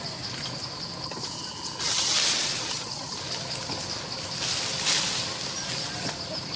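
Outdoor ambience among leafy branches: a steady hiss with a faint high steady tone, and two brief louder rustling swells about one and a half and four and a half seconds in.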